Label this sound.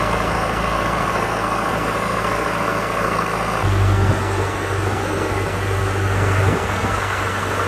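diesel engine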